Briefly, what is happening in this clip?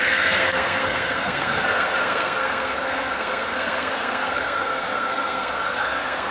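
VIA Rail LRC passenger cars rolling past, the wheels rumbling on the rails with a steady high-pitched wheel squeal.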